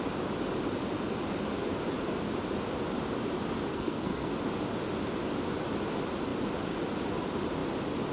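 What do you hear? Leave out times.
Water rushing steadily over a weir on the Danube, a continuous rushing noise.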